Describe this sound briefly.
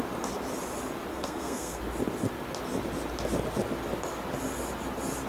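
Chalk scratching faintly on a chalkboard as lines are drawn, with a few light taps of the chalk against the board.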